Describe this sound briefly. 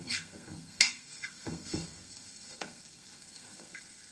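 A metal spatula scrapes and taps against a frying pan as flaked tuna is stir-fried, over a steady sizzle from the pan. The scraping comes in irregular flurries, with a couple of brief lulls where mostly the sizzle is left.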